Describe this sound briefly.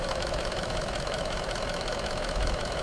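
Diesel truck engine running steadily.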